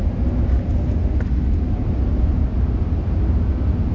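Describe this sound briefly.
Vacuum pump of a March CS-1701 reactive ion etcher running steadily with a low drone and hiss as it pumps the chamber down toward base pressure.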